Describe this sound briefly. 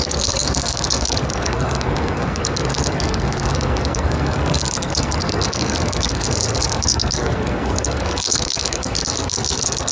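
Fingers rubbing and rolling small locks of hair against the scalp, giving a dry crackling rustle that comes and goes in irregular bursts.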